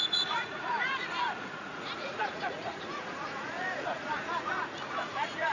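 A short, steady whistle blast at the very start, a referee's whistle, over the constant high-pitched calling and shouting of many children's voices.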